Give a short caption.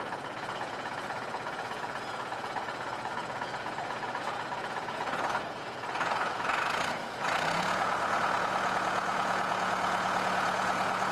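An engine running.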